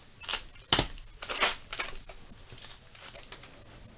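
Stack of trading cards being handled and flipped through with gloved hands: a series of short papery swishes and flicks as card edges slide against one another.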